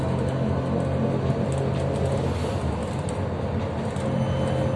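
Cabin noise inside a Bogdan T901 articulated trolleybus: a steady low hum under an even rush, with faint ticks and rattles.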